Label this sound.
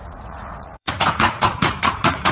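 horse hooves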